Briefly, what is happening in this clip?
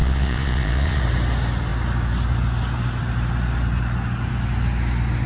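A steady low rumble with a deep, unchanging hum and no distinct events.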